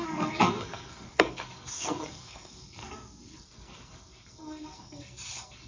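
Two short hissing squirts from a hand spray bottle, about one and a half seconds in and near the end, as the goat's teats are sprayed after milking. A single sharp knock comes just before the first squirt.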